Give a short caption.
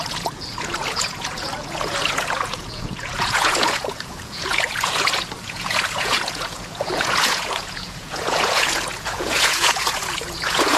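Lake water sloshing and splashing in irregular surges, with a faint steady low hum underneath.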